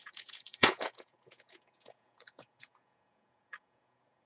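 Foil trading-card pack torn open by hand: a rapid flurry of crinkling crackles with one loud rip about half a second in, thinning to a few light crinkles and ticks, with a last small click near the end.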